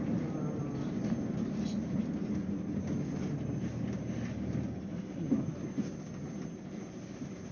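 City bus running, heard from inside the cabin: a steady engine and road rumble that eases off about five seconds in as the bus slows to a stop at a red light, with one short knock just after.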